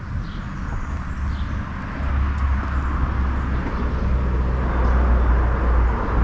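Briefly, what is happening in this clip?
Outdoor background with birds chirping.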